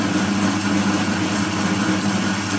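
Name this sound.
lathe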